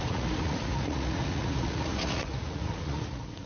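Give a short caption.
Kitchen knife slicing eggplant into rounds on a wooden cutting board, with scattered sharp taps of the blade on the board, over a steady low rumble.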